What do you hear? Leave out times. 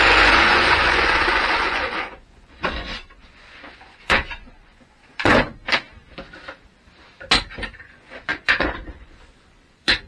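Jigsaw cutting through a clamped sheet of board.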